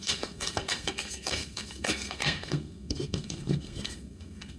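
A deck of oracle cards being shuffled and handled in the hand: a quick, irregular run of crisp card snaps and clicks over the first three seconds, then a few softer ones.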